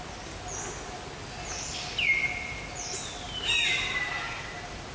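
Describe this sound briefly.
High-pitched animal calls: a few short, thin notes and two louder calls that slide down in pitch.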